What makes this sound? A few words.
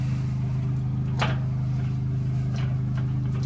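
locking pin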